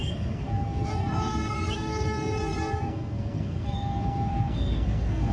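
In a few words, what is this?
train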